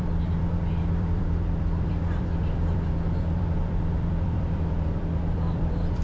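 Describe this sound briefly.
Steady low road and engine drone of a car at highway speed, heard from inside the cabin.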